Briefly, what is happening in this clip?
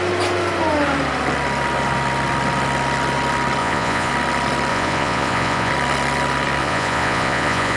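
Grove AMZ66 boom lift's Nissan A15 four-cylinder gas engine running steadily.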